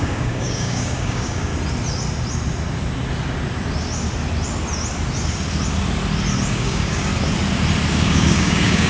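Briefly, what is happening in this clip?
Outdoor ambience.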